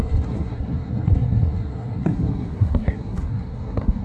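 Batting practice on a baseball field: a few sharp knocks of bats and balls, one at the start, two between two and three seconds in and one at the end, with men's voices in the background.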